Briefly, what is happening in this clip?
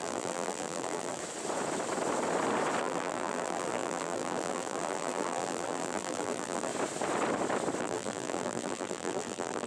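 Hailstorm runoff gushing out of a corrugated culvert pipe in a steady rushing stream.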